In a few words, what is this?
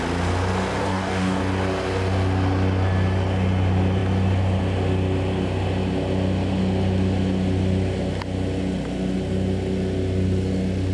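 lawn mower engine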